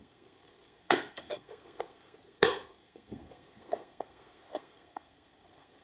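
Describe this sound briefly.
Snap latches of a black plastic hard case clicking open.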